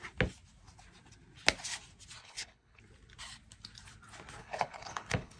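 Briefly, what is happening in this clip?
Photo prints and paper being shuffled and handled by hand.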